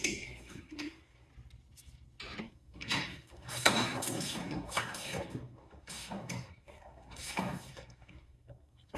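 Irregular clinks, scrapes and rustles of a wrench and gloved hands at the oil drain fitting under an Ariens snowblower engine as it is tightened back on.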